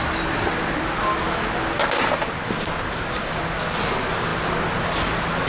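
Light metallic clicks and clinks of parts and tools being handled in a vehicle's engine bay, with one sharper knock about two seconds in, over a steady workshop background.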